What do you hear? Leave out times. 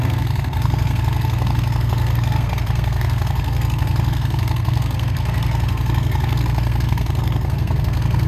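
Harley-Davidson Fat Boy 114's Milwaukee-Eight 114 V-twin idling steadily through an aftermarket Big Radius two-into-two exhaust.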